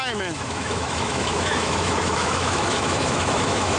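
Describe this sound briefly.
Two drag-race cars running at the starting line.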